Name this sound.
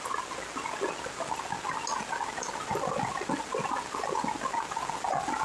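rain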